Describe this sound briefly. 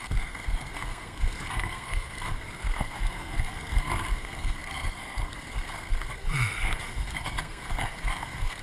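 Low rumbling wind and handling noise on a moving camera's microphone, jolted by uneven thumps from strides on a dry dirt trail.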